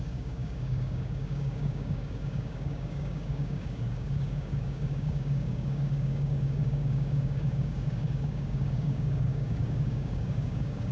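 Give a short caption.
Steady low rumble of a motor vehicle running.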